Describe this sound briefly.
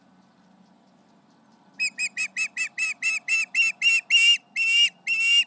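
Osprey giving repeated alarm calls: two short notes.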